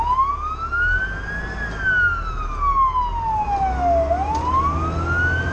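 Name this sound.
siren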